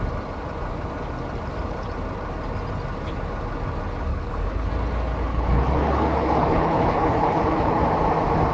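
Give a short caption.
A motor vehicle running.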